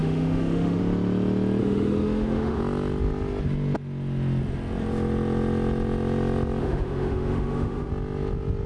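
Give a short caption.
Yamaha MT-10's crossplane inline-four running through an Akrapovic slip-on exhaust with a decat midpipe, heard from just behind the rider near the tail. The engine note climbs under acceleration and drops back sharply at each gear change, several times over, the bike riding continuously at road speed.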